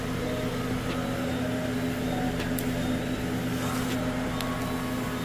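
Steady machine hum with a low drone, and a few faint clicks.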